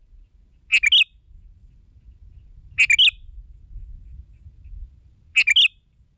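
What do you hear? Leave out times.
Sooty-headed bulbul (kutilang) calling.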